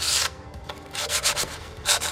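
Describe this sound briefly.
Hand sanding of wooden stair treads and risers, abrasive rubbing in quick back-and-forth strokes that come in bursts with short pauses: a quick sand down to prep the stairs before cladding.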